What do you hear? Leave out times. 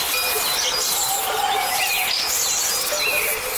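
Several songbirds chirping and singing at once, many short, quick whistled notes sliding up and down, over a steady low tone.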